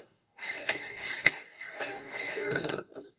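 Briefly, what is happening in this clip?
Metal meat grinder being taken apart: gritty scraping and rubbing as its front retaining ring and cutting plate are worked loose over ground cookie crumbs.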